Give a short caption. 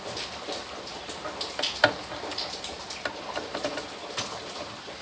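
Small metal screws clicking and clinking as they are picked from a loose pile and set into a car radio's metal mounting bracket, with a screwdriver working a screw in.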